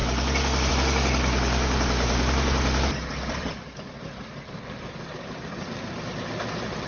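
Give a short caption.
The engine of a homemade log-hauling truck running steadily, with a deep low hum.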